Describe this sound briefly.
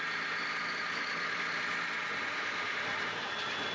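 Old bus engine running and road noise on the move, heard from inside the cabin as a loud, steady drone.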